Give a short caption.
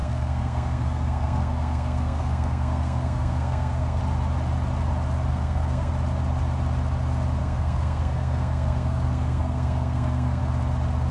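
Car driving at a steady speed: a constant low drone of engine and road noise that holds the same pitch throughout.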